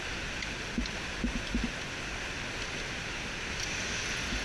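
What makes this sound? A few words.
climbing gear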